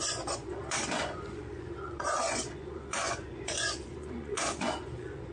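Steel spoon scraping and clinking against a kadai as diced ridge gourd is stirred and turned, about ten sharp strokes at an uneven pace with one longer scrape near the middle. The gourd has cooked down dry, so there is little sizzle under the strokes.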